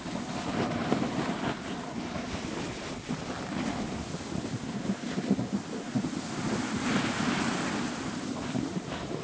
Snowboard Slide Loop Mono 04
Snowboard - Loop.
Other Snowboard loops:
Gear: Tascam DR-05.
field-recording, glide, gliding, ice, loop, slide, sliding, snow, snowboard, winter, winter-sport